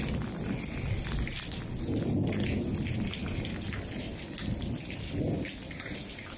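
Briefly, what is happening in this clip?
Thunder rumbling in three long rolls.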